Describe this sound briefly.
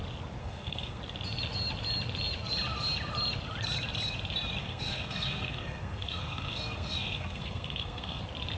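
Outdoor ambience of many birds chirping together: a dense, continuous high twittering with scattered lower calls, over a steady low background noise.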